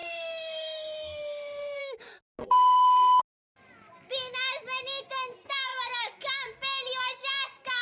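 A child's long held yell, slowly falling in pitch, lasting about two seconds; then a loud, steady edited-in beep tone of under a second; then a girl talking quickly.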